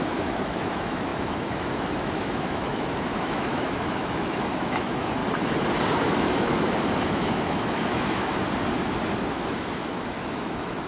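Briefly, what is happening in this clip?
Ocean surf washing up a sandy beach among rocks.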